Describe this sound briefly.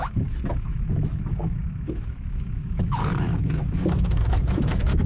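Wind blowing across the microphone as a steady low rush.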